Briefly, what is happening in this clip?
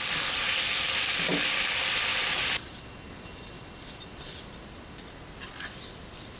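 Pork pieces sizzling in a sauce in a nonstick frying pan, growing louder as they fry, with a few sharp knocks of a spatula against the pan.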